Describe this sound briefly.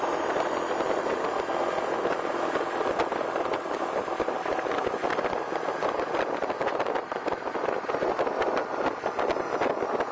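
Yamaha Kodiak 450 ATV's single-cylinder four-stroke engine running steadily while riding, with a constant crackle of tyres on gravel.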